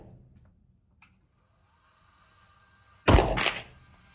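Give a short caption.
Beretta 92 FS 9mm pistol fired shot after shot, about two dozen sharp reports each ringing briefly off the walls of an indoor range.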